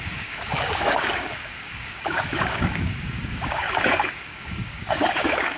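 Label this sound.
wading water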